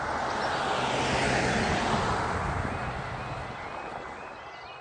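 A car passing on the road close by, its tyre and engine noise swelling and then fading away. From about halfway through, the level crossing's Clifford and Snell yodel alarm starts up, a warbling tone repeating about twice a second. It is the warning that a train is approaching and the barriers are about to come down.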